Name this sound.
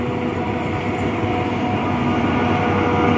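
diesel locomotive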